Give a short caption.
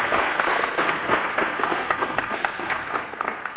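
Audience applauding.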